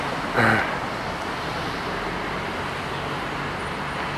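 Steady traffic noise of a city street, with a brief louder sound about half a second in.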